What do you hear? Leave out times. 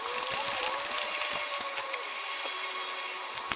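Hand ratchet clicking in quick runs as bolts under the truck are turned out.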